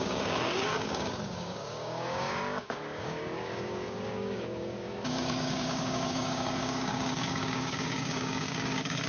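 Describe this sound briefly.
Twin-turbo 5.3-litre LS V8 in a drag-race Mitsubishi 3000GT, held at a steady high rev on the transmission brake at the starting line with a few rising revs.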